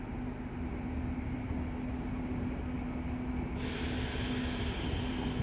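An IC4 diesel trainset running slowly into the station with a steady low hum and rumble. About four seconds in, a higher squeal from the wheels joins.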